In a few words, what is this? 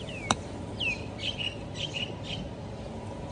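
golf club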